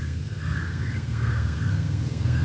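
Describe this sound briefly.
Crows cawing several times in short calls.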